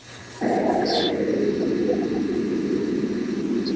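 Steady low hiss of background noise on an open audio line. It cuts in about half a second in after a brief dropout to silence.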